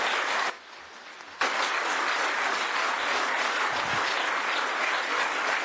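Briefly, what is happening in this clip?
An audience applauding steadily, a dense crowd of hand claps.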